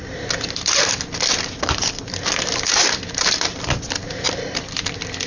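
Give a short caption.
Foil trading-card packs being ripped open and their wrappers crinkled.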